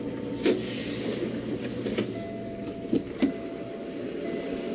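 Steady background noise inside a semi-truck cab, with a handful of sharp clicks and knocks. Two of the knocks come close together about three seconds in, and a faint steady tone enters about two seconds in.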